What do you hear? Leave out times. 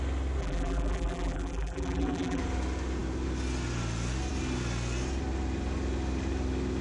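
Kubota B2601 compact tractor's three-cylinder diesel engine running steadily under load while its front loader digs and pushes soil.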